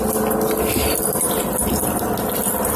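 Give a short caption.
A husky puppy gnawing on a partly frozen raw chicken drumstick, bone and all: scattered clicks and crunches of teeth on meat and bone.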